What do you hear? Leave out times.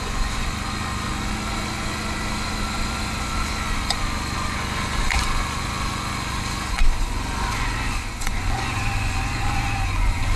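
ATV engine running at trail speed.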